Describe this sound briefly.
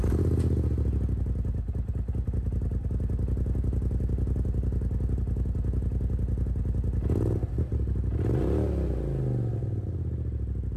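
Polaris RZR Pro XP's turbocharged twin-cylinder engine running through a newly installed RJWC aluminium dual exhaust on its first run, idling steadily and blipped up in about four quick revs that each rise and fall back to idle.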